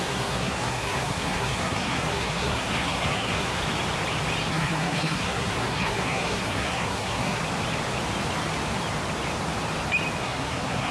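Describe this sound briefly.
Birds calling by a lake over a steady low hum of distant city traffic.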